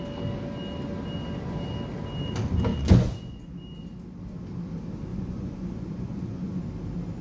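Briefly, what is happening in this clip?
Metro train standing at the platform with a steady electrical hum.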